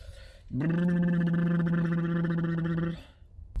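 A single low, steady droning tone with many overtones, held on one pitch for about two and a half seconds, starting under a second in and cutting off.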